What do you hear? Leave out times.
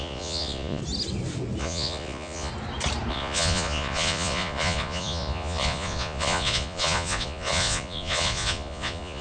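Outdoor ambience with a low steady rumble and small birds chirping over and over.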